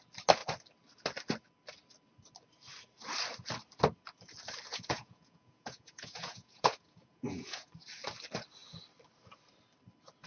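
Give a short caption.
Cardboard hobby boxes being handled on a table: picked up, slid and set down, with irregular knocks, scrapes and rustles. A faint steady tone runs underneath.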